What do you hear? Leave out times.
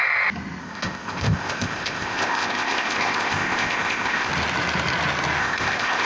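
Model railway freight train of steel wagons running on track: a steady rolling rumble with many light clicks of the wheels over the rail joints, slowly fading as it moves off.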